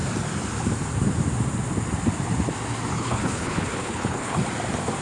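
Wind buffeting the microphone in a steady low rumble, with cars driving past on the street.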